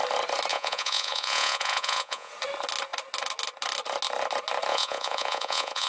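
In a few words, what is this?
knife chopping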